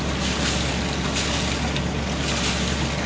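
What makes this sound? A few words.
boat engine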